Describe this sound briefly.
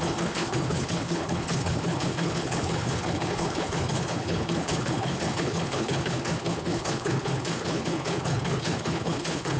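CNY E900 computerized embroidery machine stitching a design: a steady, rapid, even clatter of needle strokes.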